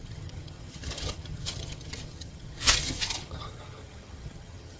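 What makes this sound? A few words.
clothing rustle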